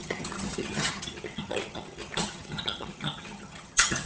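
Close-up chewing of crispy fried chicken wing, with irregular wet mouth clicks and smacks and a sharper smack near the end as another piece goes into the mouth.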